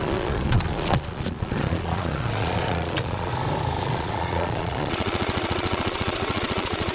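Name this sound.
motorcycle engine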